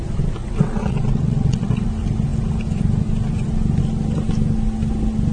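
Domestic cat purring close to the microphone: a steady low rumble.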